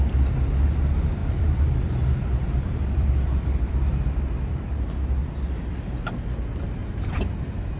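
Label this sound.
engine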